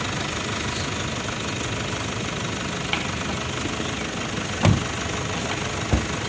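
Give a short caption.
An SUV's engine idling steadily close by.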